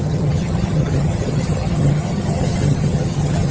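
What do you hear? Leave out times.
Wind buffeting the microphone and water rushing along a sailing yacht's hull, over a steady low hum.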